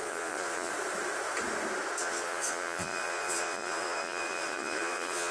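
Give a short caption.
Cabin noise of a NefAZ 5299 city bus on the move: a steady hiss of engine and tyres on a wet road.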